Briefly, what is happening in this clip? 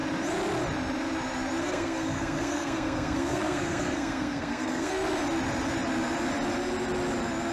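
Brushless motors and propellers of a 3S FPV racing quadcopter, picked up by its onboard camera: a loud, steady buzzing whine whose pitch wavers up and down constantly as the throttle changes.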